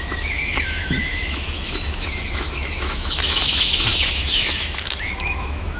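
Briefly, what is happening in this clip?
Wild songbirds singing in woodland: series of short, repeated high chirping notes and trills, one after another.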